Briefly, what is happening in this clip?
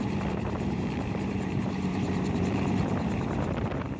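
Robinson R44 helicopter running on the ground just after touchdown: the steady beat of its two-blade main rotor over the tone of its Lycoming six-cylinder piston engine.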